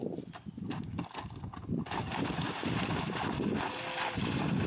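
A ridden horse's hoofbeats on the approach, then, from about two seconds in, loud rhythmic splashing as its hooves churn through the shallow water of a cross-country water jump.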